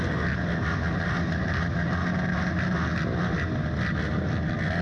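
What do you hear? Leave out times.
Several four-wheeler (ATV) engines idling steadily together.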